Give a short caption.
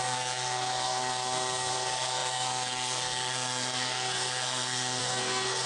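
Handheld leaf blower running steadily: an even drone over a loud rush of air.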